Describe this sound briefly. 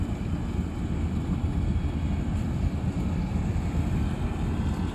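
A combine harvester running steadily, a constant low rumble.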